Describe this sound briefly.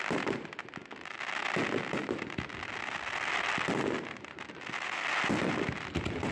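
Aerial fireworks display: shells bursting one after another in a steady barrage of sharp bangs, with dense crackling between them.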